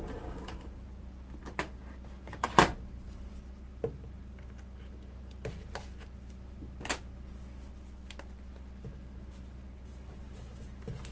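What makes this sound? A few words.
cardboard box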